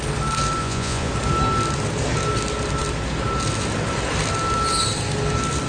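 A vehicle's reversing alarm beeping steadily, about once a second, over the steady low rumble of an engine.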